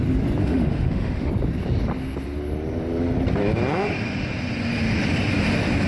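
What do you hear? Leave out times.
Home-made gas turbine jet engine on a mobility scooter running.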